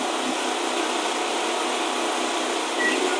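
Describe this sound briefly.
Two Westinghouse 9500 open-frame portable generators running steadily together, a loud even engine drone with a low pulsing hum.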